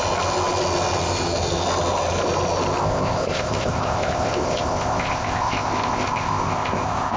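A 16mm-scale IP Engineering tram locomotive with a Swift Sixteen electric motor and gearbox running slowly, hauling empty goods wagons that rattle along the track, with a few light clicks from the wheels. The sound cuts off sharply near the end.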